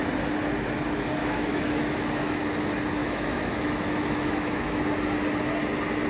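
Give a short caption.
Indian Railways electric locomotive standing with its on-board machinery running: a steady loud hum with one held tone.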